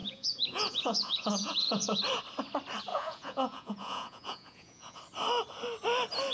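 Short high-pitched vocal noises, gasps and squeals, voiced for sock puppets as they scuffle.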